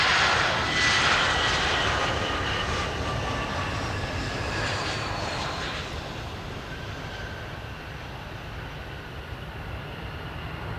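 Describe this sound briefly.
Airbus A320 airliner's jet engines on final approach to landing.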